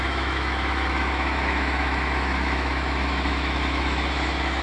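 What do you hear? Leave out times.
Kubota compact tractor's diesel engine running steadily with a deep hum while the tractor works a rotary tiller through the soil.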